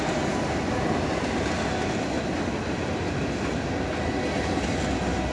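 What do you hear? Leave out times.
Norfolk Southern freight locomotive's multi-chime air horn sounding two long blasts for the grade crossing.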